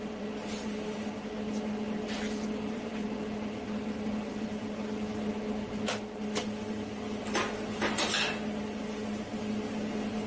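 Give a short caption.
Steady electrical hum.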